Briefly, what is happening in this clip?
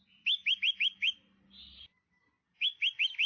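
Red-whiskered bulbul calling.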